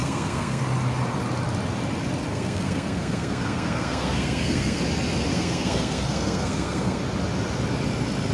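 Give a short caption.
Highway traffic: motorbikes, cars and trucks going by one after another, the noise swelling and fading as each passes.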